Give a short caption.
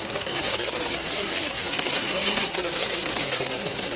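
Snowmobile engine heard from the rider's seat.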